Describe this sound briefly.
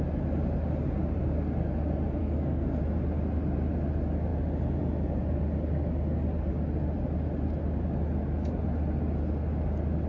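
Steady low roar of engine and airflow noise in the economy cabin of a Boeing 737-900 airliner in flight, even and unchanging throughout.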